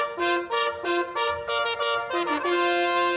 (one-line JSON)
{"title": "vianden, castle, flourish", "date": "2011-08-08 17:49:00", "description": "Three trumpet horns playing a medieval flourish. Exampel one of two. Recorded at the annual medieval castle festival inside the gallery hall of the castle.\nVianden, Schloss, Fanfare\nDrei Horntrompeten spielen eine mittelalterliche Fanfare. Beispiel 1 von 2. Aufgenommen beim jährlichen Mittelalterfest im Schloss in der Halle des Schlosses.\nVianden, château, fioriture\nTrois trompettes jouant une fioriture médiévale. Exemple 1 sur 2. Enregistré lors du festival médiéval annuel au château, à l’intérieur du hall du château.\nProject - Klangraum Our - topographic field recordings, sound objects and social ambiences", "latitude": "49.94", "longitude": "6.20", "altitude": "291", "timezone": "Europe/Luxembourg"}